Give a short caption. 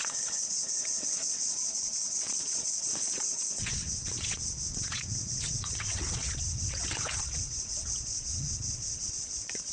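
Loud insect chorus: a high, rapidly pulsing buzz that runs steadily.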